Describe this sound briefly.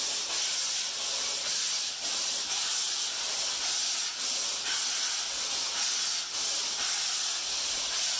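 Steam locomotive under way: a loud, steady hiss of steam with regular beats from the engine.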